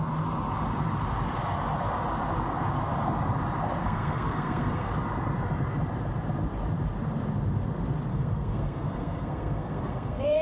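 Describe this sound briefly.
Steady road and tyre noise inside a car cabin at freeway speed.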